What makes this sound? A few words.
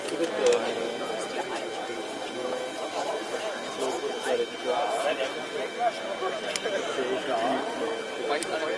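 ducted fan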